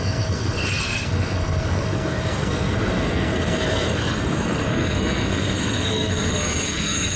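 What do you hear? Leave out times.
Double-stack container train rolling past on a curve, its wheels squealing in several shifting high-pitched tones over a steady rumble of wheels on rail.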